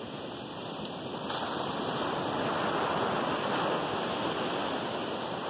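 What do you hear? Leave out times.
Ocean surf on a sandy beach: small waves breaking and their foam washing up the sand.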